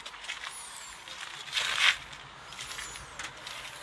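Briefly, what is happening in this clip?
Open-air background of people talking at a distance.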